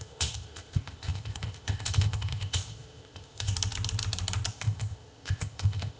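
Typing on a computer keyboard: quick runs of key clicks broken by short pauses, as a word is typed into a text box and erased.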